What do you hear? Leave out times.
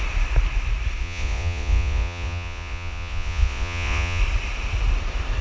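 Small waves washing up a sandy shore.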